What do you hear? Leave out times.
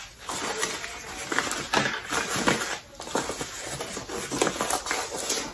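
Thin plastic packing sleeve rustling and crinkling in irregular bursts as a small camera is handled and wrapped in it.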